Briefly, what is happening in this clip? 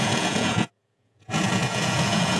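A pen-shaped tool's tip drawn across foam board, scraping in four long strokes with abrupt silences between them.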